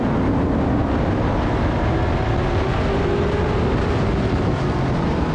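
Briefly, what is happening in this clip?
Street stock race car's engine at racing throttle under load.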